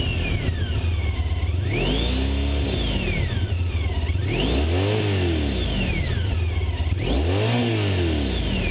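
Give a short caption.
Honda ST1300's V4 engine with Staintune mufflers, baffles in, revved in neutral.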